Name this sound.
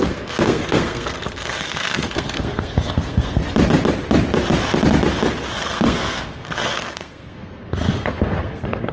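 fireworks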